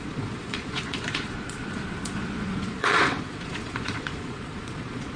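Small clicks and taps of multimeter test probes and parts of a dismantled vacuum-cleaner motor being handled on a wooden workbench, with one sharp knock about three seconds in.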